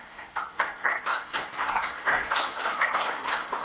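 Scattered applause from a small audience, the individual claps distinct and irregular.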